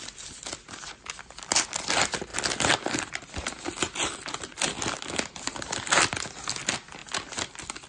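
Wrapper of a Beehive hockey card pack being torn open and crinkled by hand: a dense run of irregular rustles and crackles.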